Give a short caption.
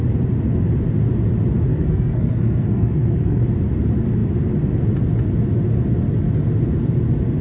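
Steady cabin noise of a Boeing 787-8 in flight, heard from a window seat: a loud, even rumble of engines and airflow.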